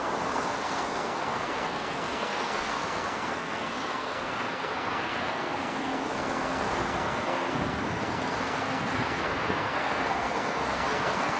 ул. Антикайнена, Петрозаводск, Респ. Карелия, Россия - At the Central Market public transport stop on Antikainen Street
At the "Central Market" public transport stop on Antikainen Street. You can hear cars driving on wet asphalt, people footsteps, some wind. It's a day. Warm winter.